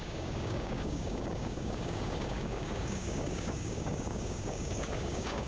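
Heavy wind noise on a GoPro's microphone as a gravel bike rides over a rough gravel track, with the tyres crunching on loose stones underneath.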